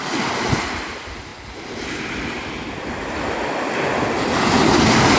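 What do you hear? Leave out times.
Small waves breaking and washing up a sand-and-pebble beach.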